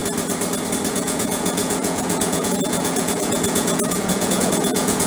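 Echo PB500T backpack blower's two-stroke engine running steadily after a no-start repair, now on a replacement Hipa carburetor.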